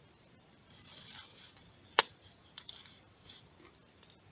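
Small wood fire of twigs and sticks crackling, with a soft hiss and scattered pops, one sharp loud pop about two seconds in.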